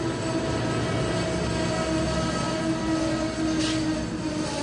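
Amtrak Northeast Regional Amfleet coaches rolling past slowly as the train comes in to stop, a steady rumble with a steady whine over it from the wheels or brakes. A short hiss comes near the end.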